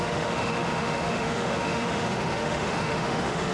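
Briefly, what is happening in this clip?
Steady, loud noise of running engines and machinery.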